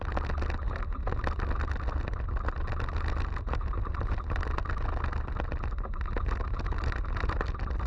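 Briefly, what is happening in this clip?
Outrigger fishing boat's engine running steadily while under way, mixed with the rush of choppy sea water around the hull.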